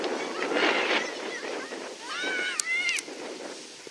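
Children's voices shouting across a football field: a loud jumble of voices about a second in, then a few high, drawn-out calls near three seconds.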